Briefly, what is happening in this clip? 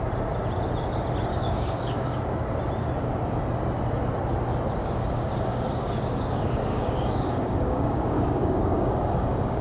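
Distant, steady rumble of a Boeing 727's three Pratt & Whitney JT8D turbofans on final approach, swelling a little as it nears. Birds chirp now and then over it.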